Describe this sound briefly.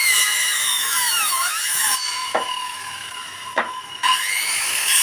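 Handheld electric circular saw ripping along the sides of a wooden block to cut tenons. It runs with a high whine whose pitch sags as the blade loads up in the cut and climbs back as it frees.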